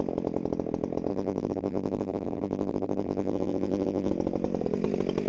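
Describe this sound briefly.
Chainsaw running at high revs, cutting into the base of a tree trunk.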